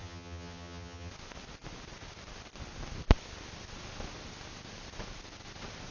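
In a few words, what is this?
recording hiss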